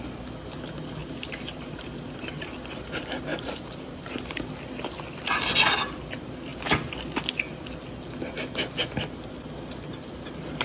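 Fork and knife clinking and scraping on a plate, with chewing and biting on food, over a steady background hiss; the loudest scrape comes about midway. The sound starts abruptly just after the start and cuts off near the end.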